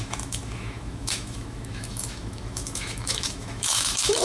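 Plastic wrapping crinkling and tearing as it is pulled off a small toy capsule. There are scattered crackles, then a louder burst of crinkling about four seconds in.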